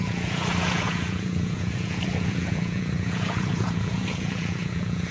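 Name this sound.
ocean waves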